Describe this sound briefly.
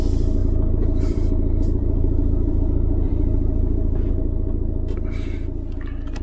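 Audi Q3 TFSI petrol engine idling, a steady low rumble with a constant hum, heard from inside the car's cabin.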